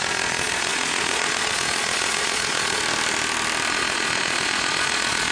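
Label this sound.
impact wrench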